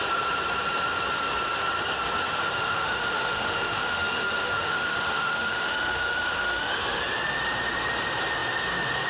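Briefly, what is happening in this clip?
CRM 18DSS 18-cylinder marine diesel engine running loud in the engine room, with a steady high whine over the engine noise.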